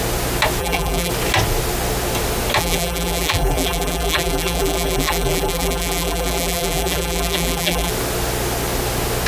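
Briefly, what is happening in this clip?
Dual 1228 turntable's changer mechanism being turned by hand: a series of sharp, irregularly spaced clicks as its levers and pins come into contact.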